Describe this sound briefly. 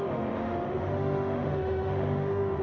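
Fox-body Ford Mustang's engine held at high, steady revs.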